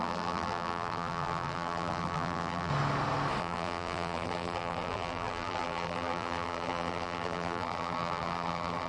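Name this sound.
engine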